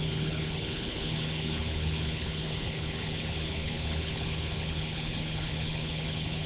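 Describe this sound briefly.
Cessna 172's piston engine and propeller at full takeoff power during the takeoff roll and climb-out, heard inside the cabin.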